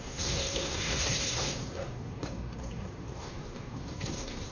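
Kitchen sink tap running, loudest for about a second and a half just after the start, then quieter.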